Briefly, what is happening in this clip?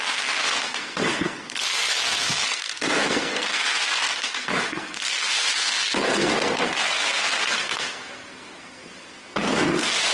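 Sunwing 1 Minute Absolute Pyro, a 20-shot 500-gram fireworks cake, firing shot after shot.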